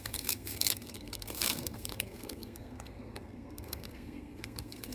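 Crinkly plastic wrapper of a packet of glazed wafers rustling as it is picked off a shelf and handled, densest in the first two seconds, then a few light crackles, over a steady low hum.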